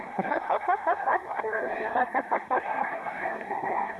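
Several overlapping voices, children's among them, talking and calling out over one another, with a few sharper shouts about half a second to one and a half seconds in.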